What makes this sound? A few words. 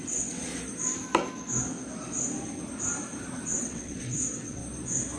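insect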